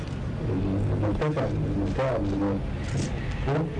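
A man speaking through a microphone over a public-address system, with a steady low rumble underneath.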